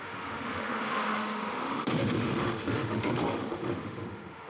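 A rush of noise that grows louder for about two seconds, then a sudden loud crash followed by a second or so of clattering that dies away.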